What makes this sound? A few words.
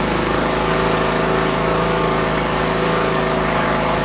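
lawn mower engine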